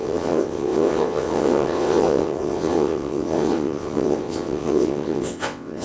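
Two Beyblade tops, Fang Pegasus 90CS and Flash Phoenix 100R2F, spinning on the plastic floor of a Beyblade Burst stadium with a steady whirring, scraping hum. Sharp clacks as they strike each other come a few times near the end.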